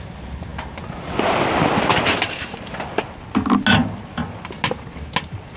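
Pike fillets going into a small pan of boiling water and butter on a woodstove: a brief hiss about a second in, then a series of clinks and knocks of a utensil against the pan, the loudest about three and a half seconds in.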